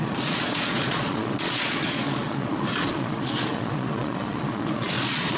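Pages of a hardcover book being turned by hand: several brief, soft paper rustles and flips.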